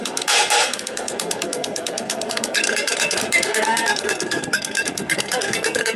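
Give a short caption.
Drumsticks beating a fast, dense roll on upturned metal pots and pans.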